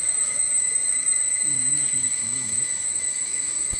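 Steady, high-pitched shrilling of an insect chorus in the surrounding vegetation. A soft, brief murmured voice sounds twice in the middle.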